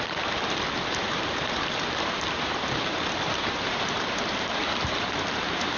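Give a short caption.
Steady rain falling, with many sharp drop hits scattered through it.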